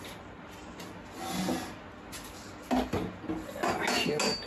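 The plastic top of a folding laptop table being tilted on its steel frame: a soft rub, then a sharp click about three seconds in and a quick run of clicks and knocks near the end as the top is moved between its angle positions.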